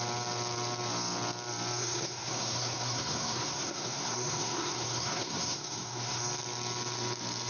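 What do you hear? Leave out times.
Europa Hilt EH4300 (TB43) two-stroke brush cutter with a nylon-line trimmer head running at high revs while cutting grass, with a steady high whine.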